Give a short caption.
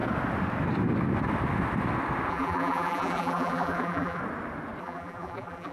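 A vehicle passing in the street.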